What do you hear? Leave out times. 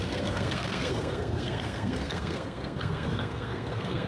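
Busy city street ambience: a steady rumble of traffic with people walking past.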